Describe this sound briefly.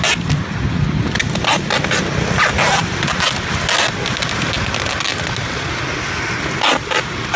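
Packing tape being pulled off the roll and plastic snack bags crinkling as they are taped onto a person's arms, in irregular rasping bursts over a steady low hum.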